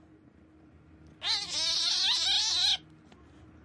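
Domestic cat giving one long, loud, wavering meow of about a second and a half, a complaint at having its claws clipped.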